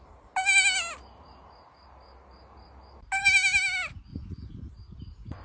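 A baby goat bleating twice: two short, high calls about two and a half seconds apart, each dropping in pitch at the end.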